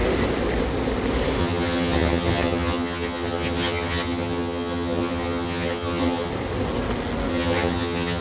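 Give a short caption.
A colony of honeybees buzzing around an open hive, a steady hum, with a few light clicks from handling the hive.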